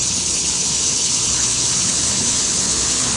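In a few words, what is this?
cicada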